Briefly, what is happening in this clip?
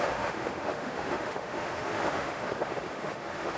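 Steady road and wind noise from a car driving along a road.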